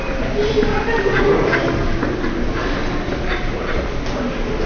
Am Schokoladenmuseum, Köln - exhibition room
tiny sound installation at the exhibition room
(Sony PCM D50, Primo EM172)
Köln, Germany, 17 July 2017